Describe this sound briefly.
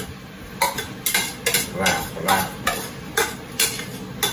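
Spatula knocking and scraping against a frying pan as chopped greens are stirred into the meat.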